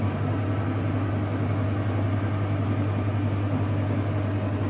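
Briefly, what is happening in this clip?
A steady low hum with a light hiss over it, like a small motor or fan running, holding an even level throughout.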